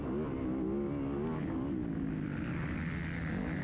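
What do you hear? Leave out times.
Yamaha YZ250F dirt bike's four-stroke single-cylinder engine running hard.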